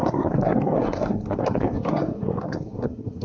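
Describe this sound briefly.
Falcon F215 bass boat running at speed over choppy water. Wind buffets the microphone and water rushes and slaps against the hull in a constant jumble of short knocks.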